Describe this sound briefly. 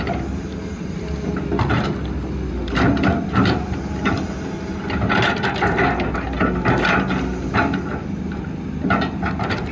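An excavator loading a dump truck: a steady diesel engine drone.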